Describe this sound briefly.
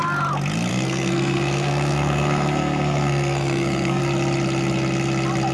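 Portable fire pump's engine running at high revs while pumping water from a tank out through the hose lines.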